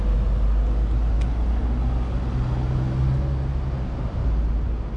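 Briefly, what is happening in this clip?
Low, steady rumble of street traffic.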